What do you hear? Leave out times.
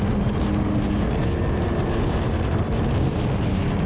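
Supercharged four-cylinder engine of a 2022 Kawasaki Ultra 310LX personal watercraft running hard at speed. It holds a steady engine note that sags briefly a couple of times as the throttle eases, under constant water-spray and wind noise on the microphone.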